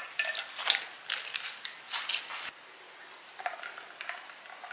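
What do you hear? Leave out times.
Ice cubes clinking and rattling against a tall drinking glass as an iced coffee is made.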